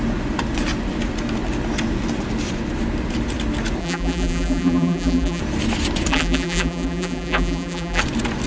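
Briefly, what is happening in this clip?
Pages of a paperback guidebook being leafed through and turned: soft paper rustles and small clicks.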